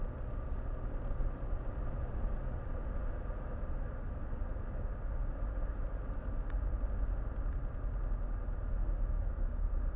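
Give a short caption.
Steady road and engine noise of a car driving at speed, a low rumble heard from inside the cabin.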